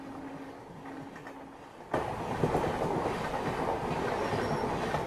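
A passenger train passing at speed on the next track, its coaches rushing by close at hand with a dense rumble and clatter of wheels on rail. A train horn holds one steady note over the first couple of seconds, then the rushing noise jumps sharply louder about two seconds in.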